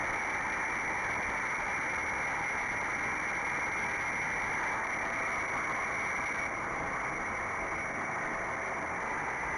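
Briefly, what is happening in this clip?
Spitfire Mk IX's Rolls-Royce Merlin V12 engine at full power for the takeoff run and climb, heard with heavy wind rush on a camera mounted on the airframe.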